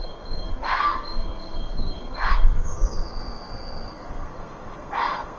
A lone fox in heat during a spring night in norway while birds are chirping their heads off